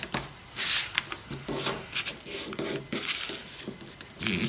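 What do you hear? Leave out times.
A4 paper rustling and crinkling as it is folded and creased by hand, in irregular bursts.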